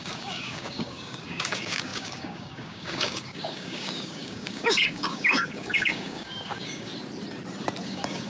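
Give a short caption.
Scattered knocks and scrapes of a large knife blade digging into dry soil and leaf litter, with birds chirping.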